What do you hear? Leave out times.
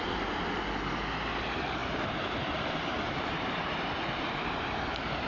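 Steady rushing of storm water bubbling up through a flooded street's storm-drain manhole, a storm sewer overloaded after heavy rain.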